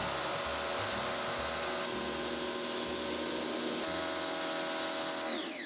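Pressure washer running, its water jet hissing against the plastic grille panel of a ceiling air conditioner. Near the end the motor winds down with a falling whine.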